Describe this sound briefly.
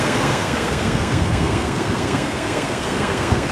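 Sea surf washing against a rocky point: a steady rushing wash of breaking water.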